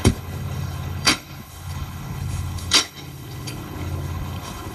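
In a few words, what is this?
hammer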